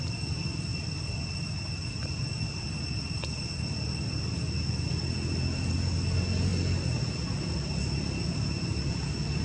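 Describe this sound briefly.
Steady outdoor background: a continuous high, even whine typical of insects, over a low rumble.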